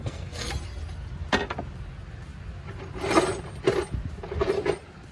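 Screwdriver and hand work on the fuel injector return hoses and clips of a Mercedes W123 300D diesel engine: a sharp click about one and a half seconds in, then three short scraping squeaks as the rubber hoses are worked on and off the injectors. A low steady rumble runs underneath.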